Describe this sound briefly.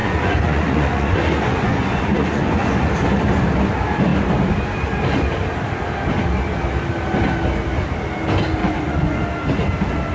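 Kintetsu 2430 series motor car Mo 2462 running along the line, heard from inside the car.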